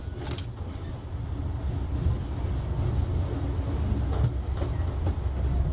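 Train wheels rolling on steel rail through an interlocking's switches and crossings: a steady low rumble with a few sharp clicks as wheels strike rail joints and frogs.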